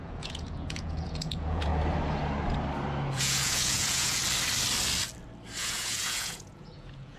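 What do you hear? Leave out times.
Garden hose spray nozzle jetting water onto metal door hinges on concrete to rinse off paint stripper.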